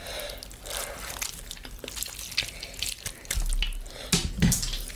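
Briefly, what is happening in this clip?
Close-miked eating sounds: wet squelching of hands squeezing oily biryani rice and pulling mutton from the bone, with chewing and lip smacks. A steady string of sharp wet clicks.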